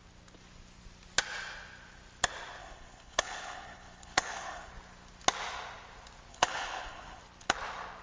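Falling axe driving a wedge into the back cut of a large standing tree: seven sharp blows about a second apart, starting about one and a half seconds in, each with a short ring. The wedge is being hammered in to tip the tree over.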